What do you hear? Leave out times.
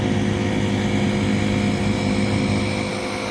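A steady mechanical drone made of several even tones, like a motor running at a constant speed.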